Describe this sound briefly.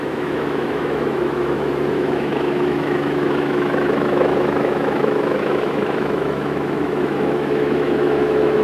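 Firefighting helicopter flying some way off.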